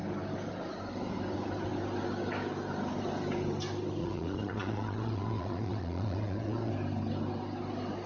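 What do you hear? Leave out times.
Electric fibre-processing machine for PP cotton (polypropylene fibre fill) running, a steady motor hum with a strong low tone.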